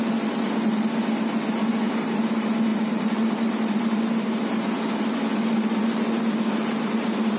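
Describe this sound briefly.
A machine running steadily: a constant low hum with a hiss above it, unchanging throughout.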